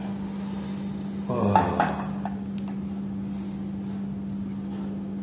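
A few light knocks and clinks about two seconds in as a cooking pot and a plastic coffee strainer are set down on a tiled floor. A steady low hum runs underneath.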